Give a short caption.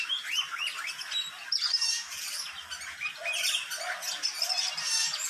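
Many small cage birds in a mixed aviary chirping and twittering over one another.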